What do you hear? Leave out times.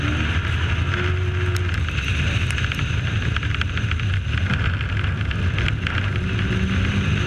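Dirt-track race truck engine at racing speed, heard from an onboard camera, its pitch rising several times as it accelerates out of the turns, over a steady rushing noise.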